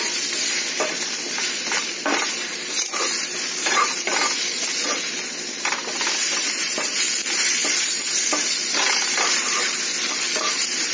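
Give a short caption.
Eggs sizzling in a cast iron skillet while a wooden spatula stirs and scrapes them, with many short scraping clicks.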